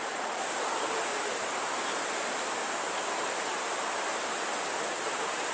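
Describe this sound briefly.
Steady rushing whoosh of many Concept2 rowing ergometers' air-braked flywheels spinning as a row of rowers pull at once, their strokes blending into one continuous noise.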